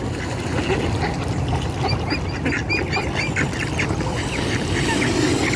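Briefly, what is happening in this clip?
Waterfowl calling.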